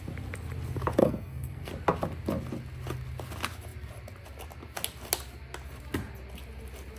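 Scattered light knocks, taps and rustles as a baby macaque paws at a plastic bottle and climbs over books on a wooden dresser, over a low steady hum.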